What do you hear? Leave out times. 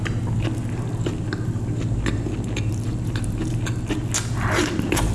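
Close-miked eating: repeated bites and chewing.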